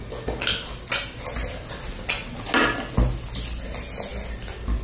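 Fingers mixing rice with dal and curry on a plate, heard close up: soft wet squelches and several short taps of fingers on the plate, the sharpest about two and a half seconds in.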